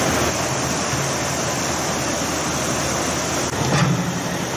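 Excavator engine running steadily over the broad, even rush of floodwater in the creek, with a brief louder sound about four seconds in.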